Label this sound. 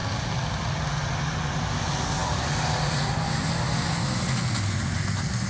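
race cars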